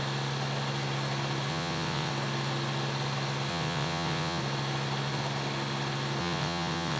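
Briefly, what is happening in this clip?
Microlight trike's engine idling steadily on the ground with its pusher propeller turning, a constant pitched hum that holds the same pitch throughout.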